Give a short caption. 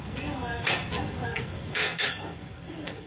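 Metal clinks and scraping as the long engine-mount bolt is worked out through a Honda Astrea Grand's frame, with a handful of sharp knocks.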